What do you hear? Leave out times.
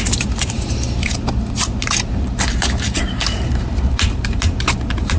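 Blue painter's tape being peeled off a stack of trading cards in rigid plastic holders.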